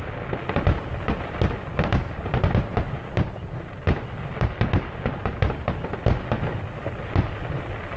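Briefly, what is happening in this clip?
Fireworks display.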